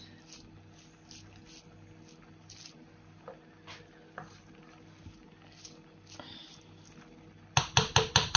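A wooden spoon stirring and turning cooked jollof rice in an aluminium pot: soft scrapes and light clicks against the pot. Near the end, a fast run of about eight loud knocks in about a second.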